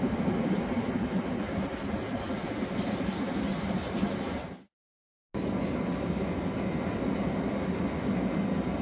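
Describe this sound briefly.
Vertical lathe rough-turning a large steel workpiece.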